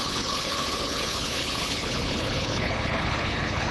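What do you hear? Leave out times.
Homemade engine-driven circular sawmill running steadily, its large saw blade spinning.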